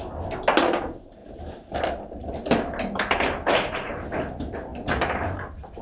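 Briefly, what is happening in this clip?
Foosball table in play: the ball and the players' figures knocking and clacking against each other and the table in quick, irregular strikes, some louder than others.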